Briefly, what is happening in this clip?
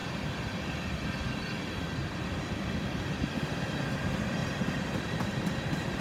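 A CSX freight train of tank cars rolling steadily past at track side: a continuous rumble of the cars with the clickety-clack of their wheels over the rail joints.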